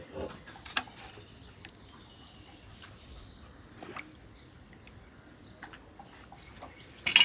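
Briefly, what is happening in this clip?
Birds chirping faintly over quiet outdoor background, with scattered clinks and knocks of a ladle and stainless steel bowls as cooked apricots are scooped out.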